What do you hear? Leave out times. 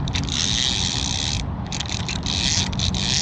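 Fishing reel being cranked to retrieve a lure.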